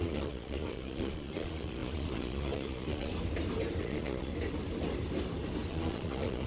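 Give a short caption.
R46 New York subway cars running past along an open elevated station platform: a steady, loud rumble of wheels on rails, with clickety-clack from the rail joints.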